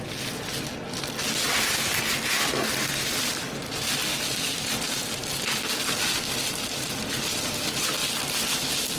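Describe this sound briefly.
Plastic bubble wrap crinkling and rustling as it is handled and a cat bites at it, with a few louder crackles.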